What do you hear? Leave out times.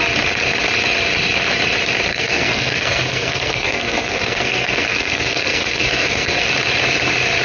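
Steady patter of light rain, an even crackling hiss with no break, over a faint low hum.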